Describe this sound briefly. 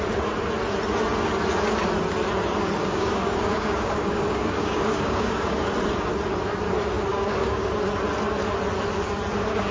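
Steady, even hum of a mass of honeybees buzzing together, the droning of a bee colony.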